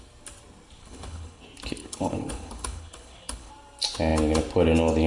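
Typing on a computer keyboard: a run of irregular key clicks, with a man's voice coming in briefly near the end.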